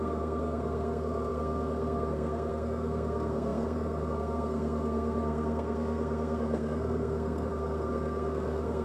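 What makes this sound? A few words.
skid steer engine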